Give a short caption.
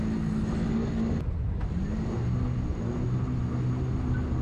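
Sailboat's electric winch hoisting the mainsail: a motor hum that shifts up and down in pitch over the boat's running engine.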